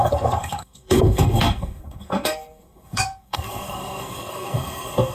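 Kitchen tap water running into the sink, breaking off abruptly several times. In between come a few short knocks, and near the end a steadier stretch of running water.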